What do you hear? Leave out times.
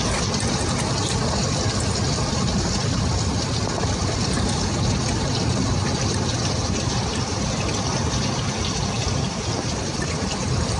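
Steady rain with water trickling: an even hiss broken by a few faint ticks of drips.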